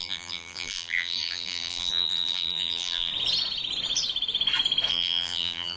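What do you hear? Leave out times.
Several cage songbirds singing and chirping together. Clear whistled notes are held at a steady pitch, overlapping with quick chirps and calls.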